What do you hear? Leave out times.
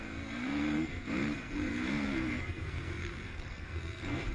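Honda CRF450 motocross bike's single-cylinder four-stroke engine at race pace, its revs rising and falling again and again as the rider works the throttle through the gears.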